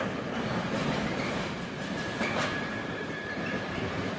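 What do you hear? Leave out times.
A freight train's empty open box wagons rolling past close by, with steady wheel rumble and repeated clicking of wheels over rail joints. A few faint, brief wheel squeals come through.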